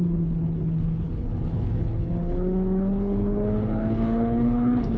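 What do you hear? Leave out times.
Renault Clio 197's 2.0-litre four-cylinder engine driven hard on a race track.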